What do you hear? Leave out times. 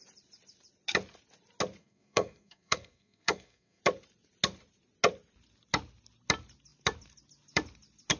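Steady chopping strikes of a blade into bamboo.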